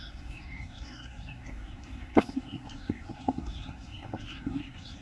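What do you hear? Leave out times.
Small birds chirping repeatedly over a faint steady high whine.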